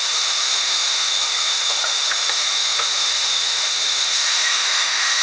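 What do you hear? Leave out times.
Sawmill band saw ripping a long wooden plank lengthwise: a loud, steady rushing hiss with a high whine held throughout.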